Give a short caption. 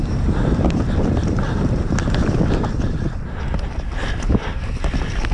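Mountain bike descending a dirt forest trail at speed: wind buffeting the camera microphone over the rumble of knobby tyres on loose ground, with frequent knocks and rattles from the bike over bumps and roots.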